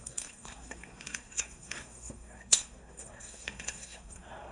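Eating sounds: a fork clicking and scraping against a plastic takeout tray, with chewing. One sharp click nearly three seconds in is the loudest.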